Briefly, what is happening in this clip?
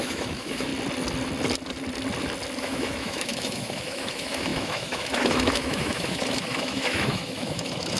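Mountain bike riding over rough, rocky dirt singletrack, heard from a camera on the rider: continuous tyre crunch on gravel with the constant clatter and rattle of the bike and camera mount over stones, a steady hum underneath.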